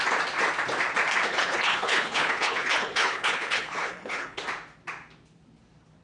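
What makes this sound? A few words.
applause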